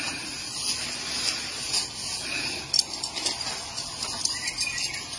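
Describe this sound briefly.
Thin plastic bag rustling and crinkling in small irregular bursts as it is handled and weighed on a hand-held steelyard scale, over a steady hiss.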